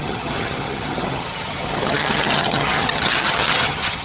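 Clothing rustling for under two seconds from about halfway through, as hands shift on a seated person's jumper and shoulders. Before it there is only quiet room tone.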